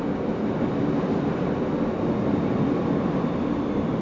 While a week ago there were constant anouncements (that I did not record unfortunately) to keep the distance because of the corona virus, at this wednesday this was totally absent. Recorded with Tascam DR-44-WL.